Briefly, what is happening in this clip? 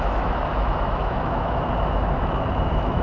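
Jet airliner engines at takeoff thrust during a departure: a loud, steady rush of engine noise with a thin steady whine running through it.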